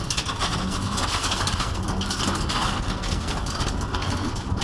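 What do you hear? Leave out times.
Subaru WRX's turbocharged flat-four engine running hard, heard from inside the cabin, over a constant loud spray of gravel and grit rattling against the underbody and wheel arches on a dirt course.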